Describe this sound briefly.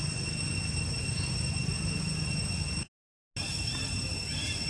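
Forest ambience: a steady high insect drone at several pitches over a low rumble.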